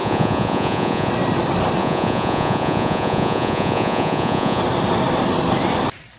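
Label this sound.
blow torch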